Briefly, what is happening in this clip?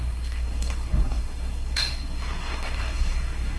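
A ceramic tea strainer lightly clinking against glass tea pitchers.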